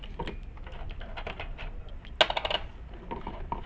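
Blue-handled hand tool clicking and tapping against an induction cooker's circuit board as a capacitor is being taken out, with one louder ringing metallic clink a little past halfway.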